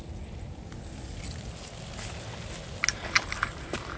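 Footsteps and light scuffs on a wet concrete path, with a few sharp ticks near the end, over a steady low rumble.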